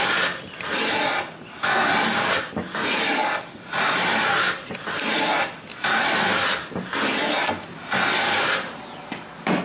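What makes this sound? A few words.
hand plane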